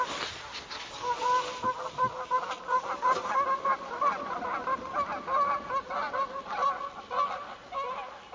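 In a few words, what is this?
goose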